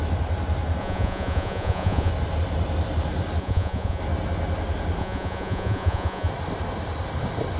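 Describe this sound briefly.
Diesel switching locomotive and covered hopper cars rolling slowly, with a steady low engine drone.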